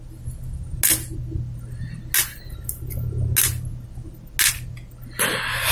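Four sharp metallic clicks about a second apart as the steel liner frame of a disassembled Ontario RAT-1 folding knife is worked by hand with a screwdriver, then a rustle of handling near the end.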